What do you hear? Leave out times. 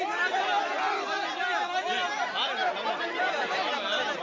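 Crowd chatter: many voices talking over one another at once, steady throughout.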